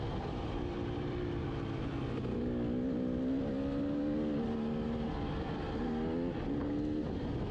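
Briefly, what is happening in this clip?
Dirt bike engine heard on board the moving bike, its pitch rising and falling again and again as the throttle is opened and backed off along a rough trail, over a steady rush of wind and riding noise.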